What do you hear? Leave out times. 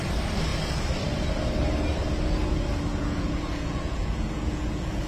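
Steady low rumbling and grinding of a traditional chekku oil mill, its wooden pestle turning round in a stone mortar through crushed oilseed paste.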